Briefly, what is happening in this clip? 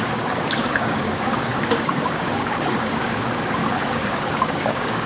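Shallow forest stream trickling over rocks: a faint, steady burble of flowing water.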